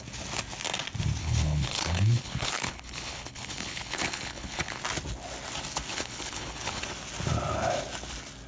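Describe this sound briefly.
Plastic bubble wrap crinkling and crackling as hands pull it off a small metal cup.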